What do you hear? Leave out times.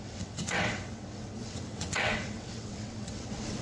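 Crinkle-cut knife slicing through a peeled raw potato onto a plastic cutting board.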